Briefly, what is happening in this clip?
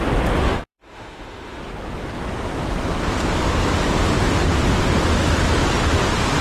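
Steady, loud rush of flowing water from the waterfall or its stream.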